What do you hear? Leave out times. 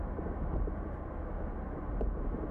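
A car driving: a steady, loud, low engine and road rumble with no clear changes in pitch.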